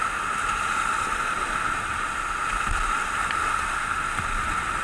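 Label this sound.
river rapids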